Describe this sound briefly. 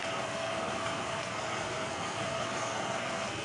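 A vehicle engine running steadily.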